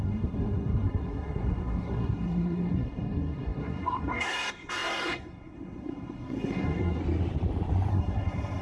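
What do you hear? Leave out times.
A procession of farm tractors driving past one after another, their diesel engines running with a low steady drone. Horns toot several times.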